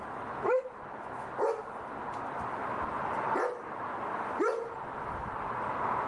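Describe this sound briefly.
German Shepherd barking: a quick run of three short barks.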